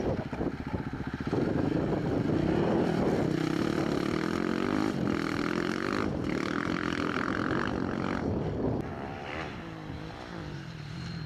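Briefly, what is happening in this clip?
Off-road rally motorcycle and quad engines revving up and down.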